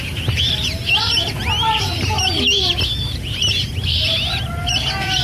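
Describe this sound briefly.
A downy mandar (rail) chick peeping.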